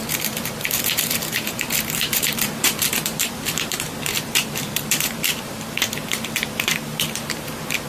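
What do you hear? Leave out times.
Rake pick scraping over the pin tumblers of a euro-profile cylinder lock held under a tension wrench.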